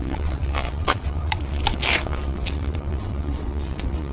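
Footsteps and scattered clicks and scuffs of walking leashed dogs along a path, over a steady low rumble of wind and handling on a phone microphone.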